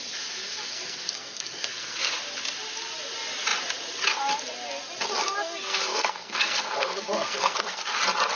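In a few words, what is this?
chatter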